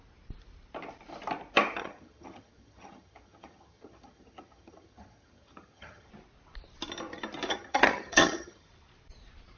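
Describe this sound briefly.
Irregular clicks, taps and rattles of hard plastic and a metal hex key as a plastic carry handle is fitted to a moving-head beam light's housing.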